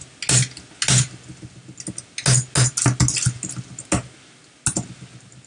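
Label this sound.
computer keyboard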